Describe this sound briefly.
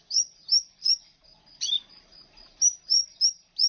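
Male crimson sunbird singing.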